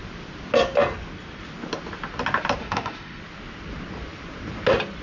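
Sharp knocks and small clicks from handling refuelling gear: a metal oil jug and a plastic funnel at a portable petrol generator's fuel filler. There are two knocks in quick succession under a second in, a patter of light clicks in the middle, and one more knock near the end.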